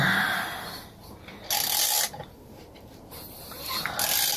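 Ratchet wrench clicking in two short runs, one about two seconds in and one near the end, as the crankshaft of an LC8 engine is turned over by hand to bring a piston up to top dead centre. There is a brief rustle at the start.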